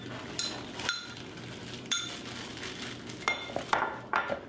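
Kitchen utensils knocking against a glass measuring jug and a mixing bowl while melted butter is poured and scraped out: about half a dozen sharp clinks with short ringing, closer together in the second half.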